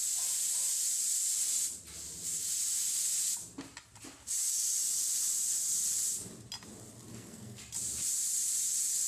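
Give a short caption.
Pressure cooker venting steam through its weight valve, a loud high hiss as the pressure is partly released after cooking.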